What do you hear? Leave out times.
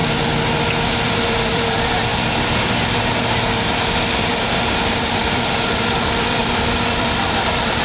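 Heavy diesel engines of an excavator and a dump truck running steadily while the excavator works its boom and bucket against the truck.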